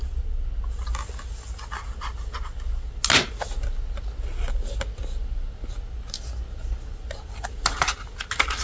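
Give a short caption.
Plastic Blu-ray case being handled.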